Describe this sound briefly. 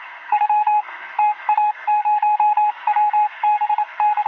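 Morse code over radio: a single tone keyed on and off in groups of short and long beeps, over a steady hiss of static.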